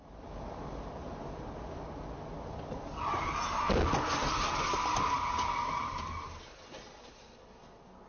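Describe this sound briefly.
Dashcam audio of cars on the road.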